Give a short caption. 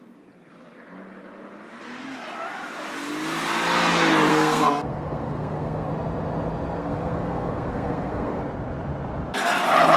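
BMW M2 Competition's three-litre twin-turbo inline-six driven hard, its engine note rising and falling through the gears in several passes that swell and fade, joined by abrupt cuts.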